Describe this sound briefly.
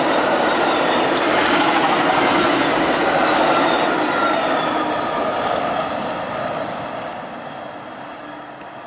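Amtrak Auto Train autorack cars rolling past close by, steel wheels rumbling and clattering on the rails with a thin wheel squeal.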